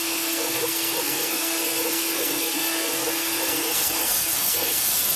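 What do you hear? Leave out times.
CNC milling machine engraving aluminium: the spindle runs with a steady tone and a high hiss while the small end mill chatters irregularly as it cuts the metal.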